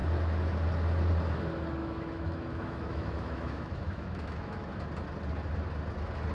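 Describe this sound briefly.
A minibus's engine and road noise while it drives along a dirt forest track, heard from inside the cabin.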